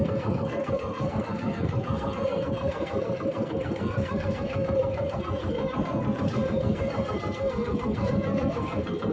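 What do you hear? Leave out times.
Small fishing boat's engine running steadily at an even pitch.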